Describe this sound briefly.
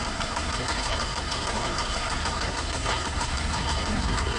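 Ford Focus hatchback's engine idling with a steady, rhythmic knock from the bottom end, loudest nearest the driver's side. The owner takes it for rod knock.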